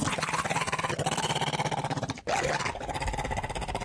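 A man's voice growling in a deep, gravelly, monster-like way, in two long stretches with a short break about two and a half seconds in.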